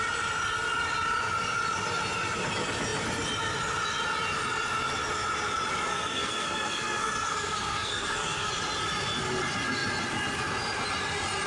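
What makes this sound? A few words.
train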